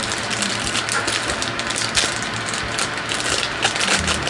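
A plastic phone case and its wrapping being handled: a patter of small crackles and clicks, with a few sharper clicks.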